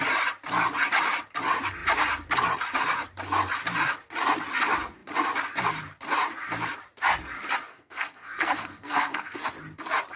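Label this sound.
milk squirting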